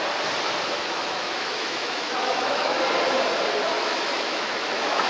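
Steady rush of water splashing in a pool as water polo players swim and churn the water, with faint voices in the background.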